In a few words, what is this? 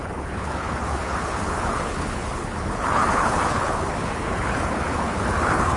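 ambience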